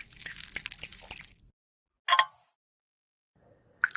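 Metal rod stirring thick melted lipstick in a glass beaker: wet squishing with quick clicks for about a second and a half. A short ringing clink follows about two seconds in. Near the end, the melted lipstick starts pouring from the beaker into a metal mold with a wet, crackly patter.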